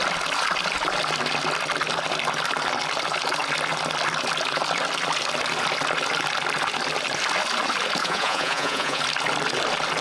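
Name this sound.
water tap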